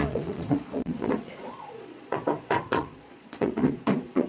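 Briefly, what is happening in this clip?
Pot of beans boiling over a wood fire.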